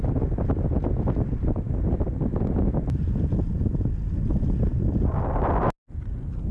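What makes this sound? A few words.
wind noise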